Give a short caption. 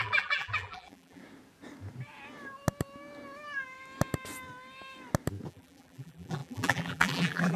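Domestic cat yowling defensively at a fox.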